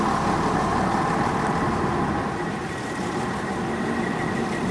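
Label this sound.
bus engine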